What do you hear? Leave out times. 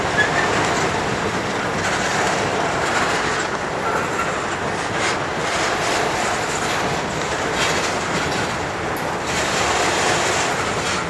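Loaded CSX covered hopper cars of a long grain train rolling past close by: steady wheel-on-rail rumble with a continuous clickety-clack of wheels over rail joints.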